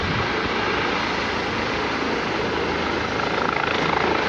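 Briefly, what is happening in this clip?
Rescue helicopter's turbine engines and rotor running on a rooftop helipad.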